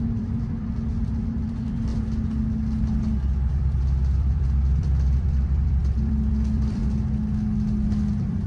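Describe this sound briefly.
2016 Blue Bird Vision school bus running down the road, heard from inside the passenger cabin: a steady engine and road rumble.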